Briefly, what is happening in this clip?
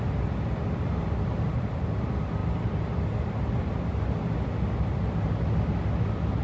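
Scania V8 diesel truck engine running steadily on the road, heard from the cab as a low drone.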